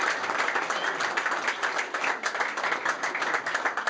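A crowd applauding, many hands clapping in a dense, steady patter.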